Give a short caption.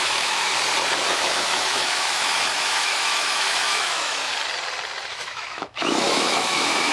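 Corded reciprocating saw with an 8-inch wood and demolition blade cutting through thick shrub roots in the soil, its motor running at a steady high whine. It cuts in three runs.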